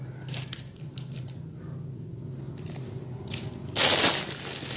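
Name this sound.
packaging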